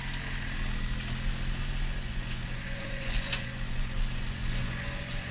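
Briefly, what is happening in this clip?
Compact tractor engine running steadily as it drives, its note shifting a little now and then.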